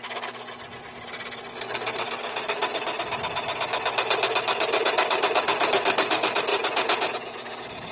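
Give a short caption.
WEN scroll saw running at a slow speed setting, its reciprocating blade cutting half-inch red oak in a fast, even rhythm.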